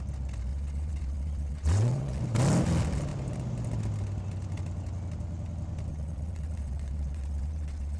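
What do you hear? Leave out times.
C4 Corvette V8 started through a new true-dual exhaust with Cherry Bomb mufflers and no catalytic converters.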